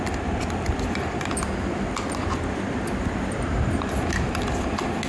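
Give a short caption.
A spoon scraping and clinking against the inside of a stainless-steel mixer-grinder jar while scooping out thick blended lentil paste, in irregular scattered clicks over a steady background noise.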